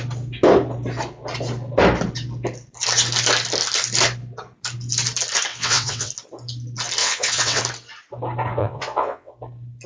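Rustling and tearing of trading card packs and cardboard being handled, in irregular bursts, with two sharp knocks about one and two seconds in.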